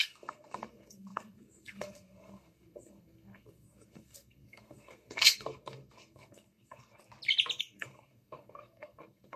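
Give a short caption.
Pet budgerigar giving short, sharp chirps now and then, some falling in pitch, over faint spoon-and-dish clatter and eating sounds.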